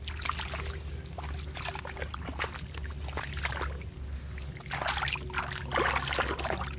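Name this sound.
water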